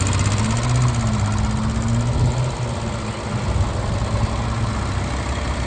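A 2015 Lexus RC350's 3.5-litre V6 idling steadily, heard from over the open engine bay, with a light, fast clicking from its fuel injectors: the normal ticking of the injectors.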